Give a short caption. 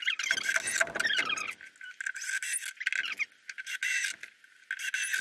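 Cordless drill driving screws into wooden boards: several short runs of the motor with brief pauses between.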